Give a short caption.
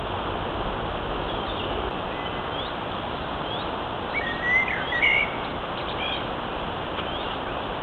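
Steady hiss from a trail camera's microphone.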